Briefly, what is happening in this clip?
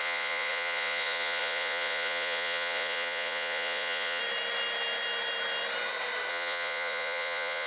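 Metabo KT 18 LTX 66 BL cordless plunge saw running along its guide rail, cutting straight through a tongue-and-groove softwood door board, with a cordless dust extractor running on its hose alongside. A steady high motor whine that starts abruptly and holds throughout, its pitch dipping briefly a few times under load.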